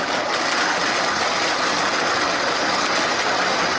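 Vitamix high-power blender motor running steadily, churning ice with creamer and agave into ice cream while a tamper pushes the mixture down into the blades.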